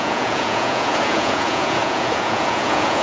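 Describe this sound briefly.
Steady rushing road noise heard from inside a vehicle driving on a wet highway in the rain, the tyres hissing on the wet road.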